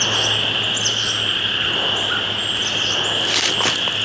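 Outdoor rural ambience: a steady high-pitched chirring chorus with short, high bird chirps scattered through it. Near the end there is a brief clatter of handling noise.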